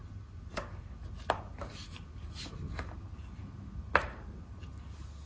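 Fork pricking holes in raw pizza dough rounds in a metal baking tray: a few faint, irregular light taps as the tines strike through the dough, the strongest about three and a half seconds in.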